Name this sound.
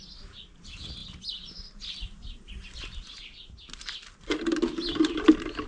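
bird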